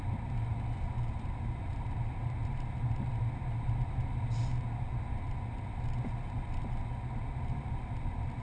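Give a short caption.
Car driving along at a steady speed, heard from inside the cabin: a steady low rumble of engine and tyres on the road.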